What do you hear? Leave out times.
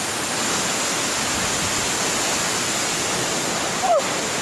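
Steady rush of a tall waterfall's falling water.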